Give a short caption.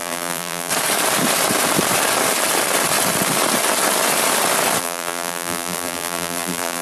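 Heavy rain pouring onto a flooded street, a loud steady hiss of falling water.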